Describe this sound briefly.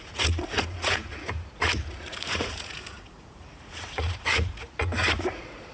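A debarking tool scraping bark off a robinia log in about ten short, sharp strokes at an uneven pace.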